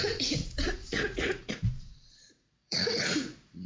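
A person coughing: a quick run of short coughs, then one more cough after a brief pause.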